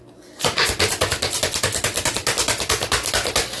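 Rapid, even clicking like a ratchet, about nine clicks a second, starting about half a second in and running for about three seconds.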